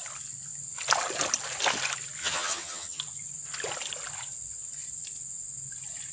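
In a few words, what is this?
water splash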